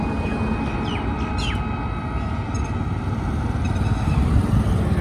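Road traffic passing, a steady low rumble of vehicle engines and tyres that grows louder near the end as an Isuzu D-Max pickup comes close. Two short bird chirps sound about a second in.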